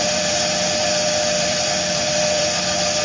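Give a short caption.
Separately excited DC motor and its coupled dynamometer running steadily at around 1,580 rpm, a constant electric-machine whine over an even high hiss. The dynamometer load is being raised toward 0.9 N·m.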